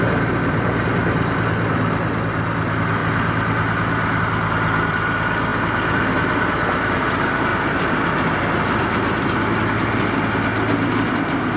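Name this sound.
truck engine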